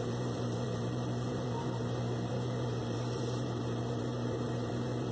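Steady electric hum of an industrial sewing machine's motor running idle, with no stitching.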